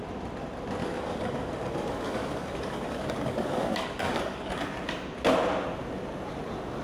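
City street noise: a steady traffic rumble, with a couple of sharp clacks about three and a half seconds in and a single louder bang about five seconds in.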